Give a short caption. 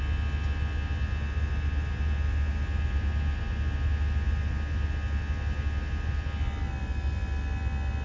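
Airbus A320 jet engines at takeoff thrust, heard from the cabin beside the wing: a loud, steady low rumble under a stack of steady whining tones as the airliner leaves the runway and climbs.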